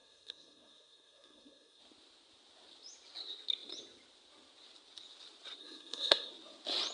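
Leaves and stems rustling and snapping as they are handled, with a sharp crack about six seconds in and a short rustle just after. Faint short bird chirps sound in the background.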